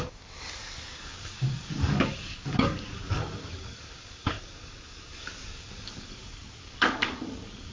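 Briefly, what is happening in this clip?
Food frying in a large cooking pot.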